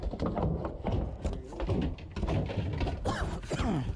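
Repeated hard thunks of a halibut being clubbed with a fish bat on a fishing boat's deck, with voices mixed in.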